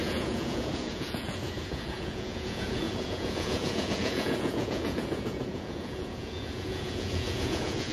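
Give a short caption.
Coal cars of a unit coal train rolling past on steel wheels: a continuous rumble with a steady hum beneath and fine rapid clicking from the wheels.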